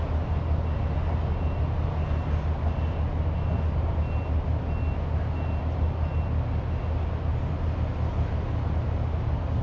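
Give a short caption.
Steady low rumble of city traffic.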